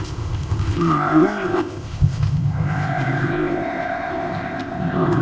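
Cattle mooing: three calls, a short one about half a second in, then a long drawn-out one, then another near the end, over a steady low hum.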